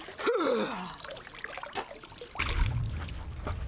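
A woman laughs once, breathily, about half a second in, over water trickling and splashing as she climbs out of a cold lake. A low rumble comes in during the last second or so.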